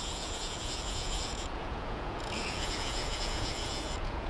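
Wind buffeting the microphone in a steady low rumble. A thin, high whirring comes in twice, each time for about a second and a half.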